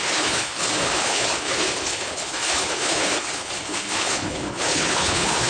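Clear plastic bag rustling and crinkling as it is pulled off a speaker unit, in uneven bursts with the loudest crinkling about four and a half seconds in.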